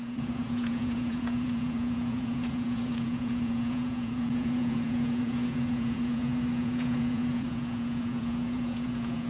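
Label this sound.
machine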